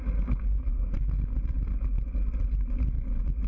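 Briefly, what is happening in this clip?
Steady, deep wind rumble buffeting an action camera's microphone as a mountain bike descends fast, with the bike rattling over a rough dirt trail as many small ticks.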